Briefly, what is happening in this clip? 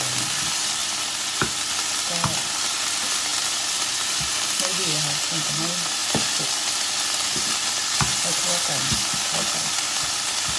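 Minced beef sauce sizzling in a pan, a steady hiss, with scattered clicks and taps of a utensil.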